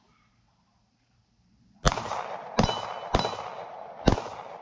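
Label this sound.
pistol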